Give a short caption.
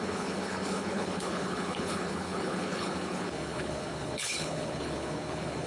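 Metal utensils knocking and clanking against pots and pans during cooking. The knocks come in scattered clusters, some leaving a brief metallic ring, over a steady background hum.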